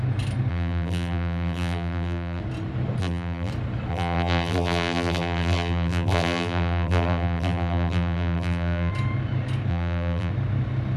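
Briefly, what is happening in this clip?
Heavy diesel engine idling steadily, while load chains and ratchet binders are handled on a steel low-bed trailer.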